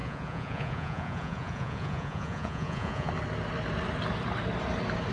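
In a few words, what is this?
vehicle horn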